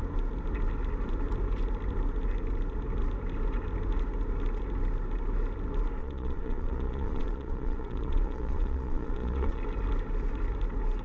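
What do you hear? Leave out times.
Steady low wind rumble and road noise on the microphone of a bicycle-mounted action camera while riding.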